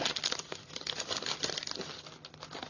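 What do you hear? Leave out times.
A clear cellophane craft packet crinkling as hands open it and pull out paper ticket embellishments.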